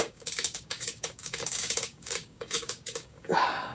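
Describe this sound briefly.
Hard plastic Mr. Potato Head parts clicking and tapping against each other as armor and an arm are lined up and pushed into the potato body, with some soft rustling from handling.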